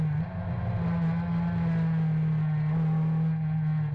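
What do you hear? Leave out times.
Toyota race car's engine heard from inside the cockpit, running hard and loud. Its note holds steady for stretches and steps to a new pitch several times, with brief dips as the driver lifts or changes gear.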